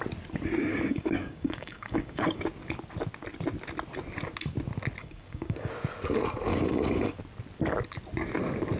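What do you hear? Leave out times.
Close-miked mouth sounds of a person drinking ramen soup from a large glass: sips, gulps and swallows in irregular bursts, with sharp little clicks in between.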